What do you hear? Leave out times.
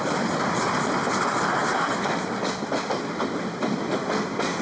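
C10 tank steam locomotive and its passenger coaches rolling past at close range, wheels clicking over the rail joints.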